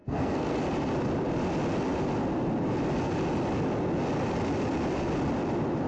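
Hot-air balloon's propane burner firing in one long, loud burn of about six seconds. It comes on suddenly and falls away at the end.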